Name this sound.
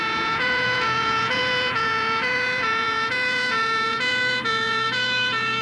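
fire engine siren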